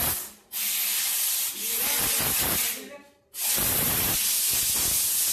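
Compressed air hissing from a blow gun as it blasts dust out of a motorcycle's pleated paper air filter element, in a few short bursts and then one long steady blast from about three and a half seconds in.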